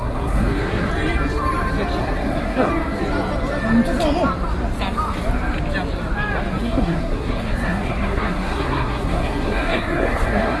Penglai Park, Shanghai - playing cards
Very cold weather, Many people gathered in the square park, Group of a group of people gathered together playing cards, Binaural recording, Zoom H6+ Soundman OKM II